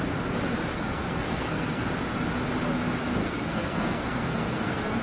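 Interior running noise of an MTR Ma On Shan Line C-Train moving past a station platform: a steady rumble of wheels and running gear through the car.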